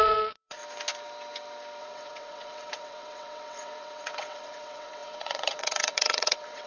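A howl with its pitch falling, cut off just under half a second in. After it comes a faint steady hum with a few light ticks, then a gloved hand rubbing parting powder over coin patterns in a wooden casting flask: a couple of rustling scrapes about five and a half and six and a half seconds in.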